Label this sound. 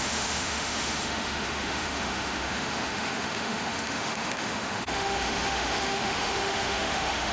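cutting torch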